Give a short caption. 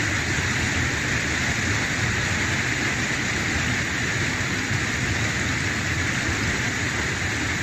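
Steady outdoor hiss with a low rumble underneath, even throughout with no single sound standing out.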